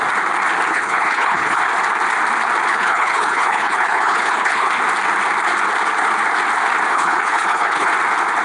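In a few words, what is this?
audience applause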